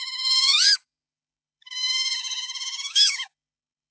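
Otter chirping: two high, warbling calls, the first about a second long and the second about a second and a half, each turning upward in pitch near its end, then a brief chirp near the end.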